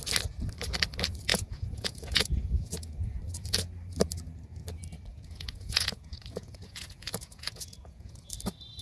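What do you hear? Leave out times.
Hands working small fish out of a wet cast net: irregular clicks, taps and rustles of the nylon netting and of the fish against the raft's wooden deck.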